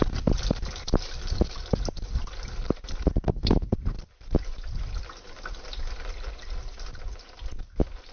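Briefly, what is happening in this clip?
Engine coolant draining out of a disconnected radiator hose into a catch container, pouring and dripping, with scattered knocks and clicks of handling.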